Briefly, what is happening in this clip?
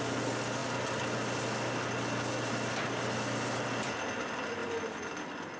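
Clausing metal lathe running at 500 RPM under power feed, its parting tool cutting off a 1¼-inch steel bar with oil dripped on the cut: a steady motor hum with cutting noise.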